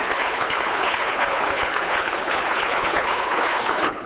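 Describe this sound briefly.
Audience applauding.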